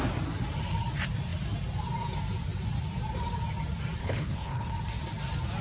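Steady, high-pitched drone of an insect chorus in the forest canopy, with a brief thump about a quarter of half a second in and a faint click a little later.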